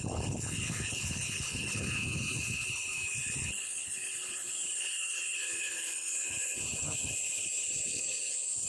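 Angle grinder with a thin cutting disc cutting into a steel leaf spring: a steady high whine over a coarse grinding rasp from the cut. The rasp thins out about three and a half seconds in while the whine runs on.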